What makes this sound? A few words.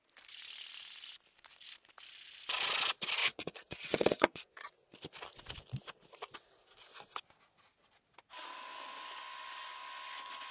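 powder rubbing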